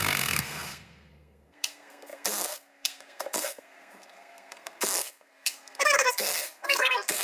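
Cordless Milwaukee Fuel stubby impact wrench backing out the small cover bolts of an NV241 transfer case. One longer burst about a second long comes at the start, then a string of short trigger pulls, the motor's whine rising and falling with each.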